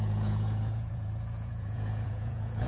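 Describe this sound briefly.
Diesel engines of a Hyundai 5-ton tipper dump truck and a small Komatsu D20A crawler bulldozer running together while the truck dumps soil from its raised bed and pulls forward. The engine note steps up and down several times, and there is a single sharp knock late on.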